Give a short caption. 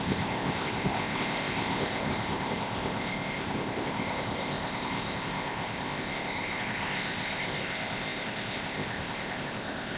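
Medical helicopter running on the ground, its turbine engine and rotor giving a steady whine over an even rush.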